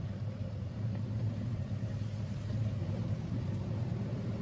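Cargo truck's engine running as the truck drives slowly, heard from inside the cab: a steady low drone.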